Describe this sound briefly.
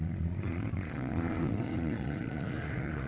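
Several motocross dirt bikes running on a dirt track, their engines revving and accelerating in overlapping waves that rise and fall in pitch without a break.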